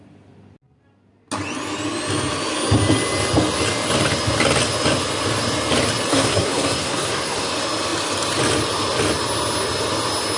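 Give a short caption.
Electric hand mixer whipping a milk-and-powder mixture into stiff cream in a glass bowl.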